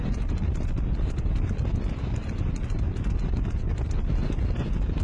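Horse galloping on asphalt, hooves clattering, over a steady rumble of wind on the microphone.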